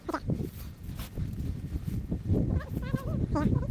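Indistinct, wavering voice sounds, mostly near the end, over a steady low rumble.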